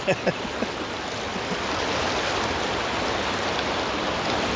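Fast-flowing stream water rushing steadily, with a few brief louder sounds in the first half second.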